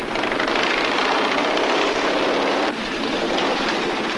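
Motorcycle engine running as the bike rides along a city street, a steady rapid firing pulse under road noise; the sound shifts slightly about two and a half seconds in.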